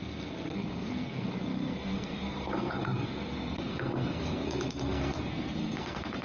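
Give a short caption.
Lead-acid battery plates and separators clicking and clattering against each other as they are handled and stacked by hand, in scattered clusters of sharp clicks over a steady background hum.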